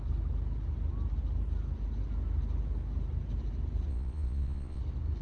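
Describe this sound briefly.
Wind buffeting a phone's microphone outdoors: a steady, low, rumbling noise, with a few faint bird chirps over it.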